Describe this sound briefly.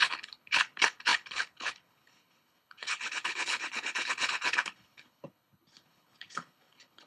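Prima distressing tool's razor blade scraping along paper edges to fray them.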